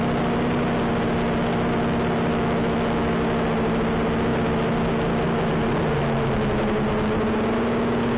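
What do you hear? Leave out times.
An engine running loud and steady.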